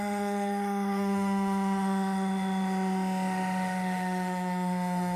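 Federal Signal STH-10 outdoor warning siren sounding its alert tone, very loud: a single steady pitch with many overtones that sinks slowly over the few seconds.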